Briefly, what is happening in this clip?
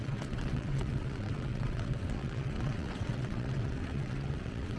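Rainy city street ambience: steady traffic rumble with the hiss of tyres on wet road and falling rain.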